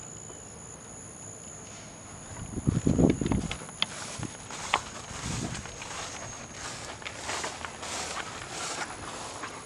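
Insects calling in steady high tones, one stopping about halfway through and the other a couple of seconds later. There are footsteps in grass and a brief rustle about two and a half seconds in.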